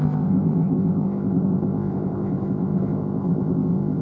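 Steady cabin noise of an Airbus A330-300 in flight, heard inside the cabin: an even roar of engines and airflow with a constant low hum running through it.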